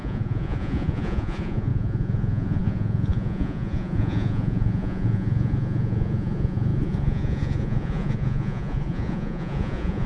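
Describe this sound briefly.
Royal Enfield Meteor 350's single-cylinder engine running steadily as the motorcycle is ridden along the road.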